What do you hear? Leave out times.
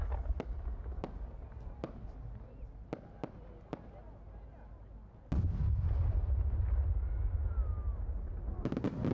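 A No. 8 senrin-dama firework shell.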